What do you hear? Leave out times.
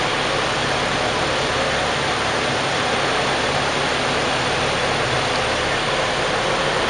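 BMW 135i's N55 turbocharged straight-six engine idling steadily, heard close with a broad hiss.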